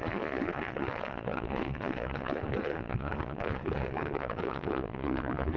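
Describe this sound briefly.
Loud, rough rumbling and rustling noise on a phone's microphone, with many fine crackles and no clear tone, typical of wind buffeting the microphone or the phone being rubbed against cloth.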